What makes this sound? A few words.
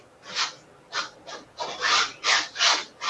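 palette knife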